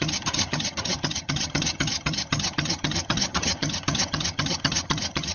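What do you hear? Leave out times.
Sundial 2 HP single-cylinder stationary engine running steadily.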